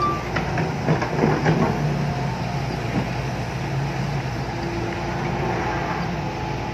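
Heavy diesel earthmoving machinery running steadily, with a few knocks and clanks about a half to one and a half seconds in.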